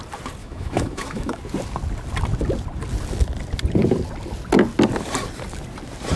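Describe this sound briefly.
Scattered knocks and thumps of handling on a kayak: a plastic measuring board set across the hull and a lake trout being lifted.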